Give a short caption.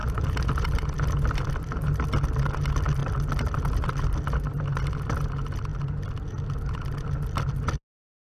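Engine of an off-road vehicle running steadily as it drives along a dirt road, with rough wind and road noise on a vehicle-mounted action camera.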